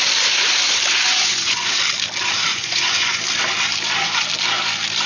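Lake water sloshing in a clay pot as small freshwater snails are washed, their shells clattering and grinding against each other. The splashing is loudest for the first second and a half, then eases to a steady rattle of shells and water.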